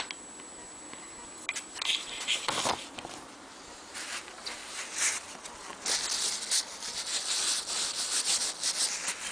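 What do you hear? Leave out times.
Handling noise: irregular clicks, knocks and scrapes as the cast-iron and wooden parts of an antique hand-crank sewing machine are picked up and moved about.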